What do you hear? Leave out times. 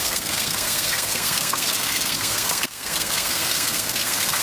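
Heavy rain pouring steadily, a dense hiss.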